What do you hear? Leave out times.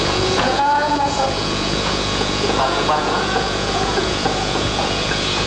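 Indistinct voices talking, with no clear words, over a steady low hum and hiss.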